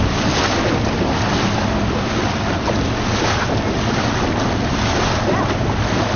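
A boat's motor running steadily as the boat moves under way, with water rushing past and wind gusting on the microphone.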